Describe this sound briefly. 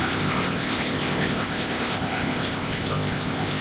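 Steady engine and road noise inside a coach cruising on a highway.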